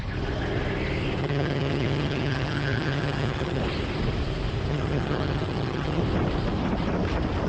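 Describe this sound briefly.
Go-kart engine running at speed on track, its note rising and falling with the throttle through corners.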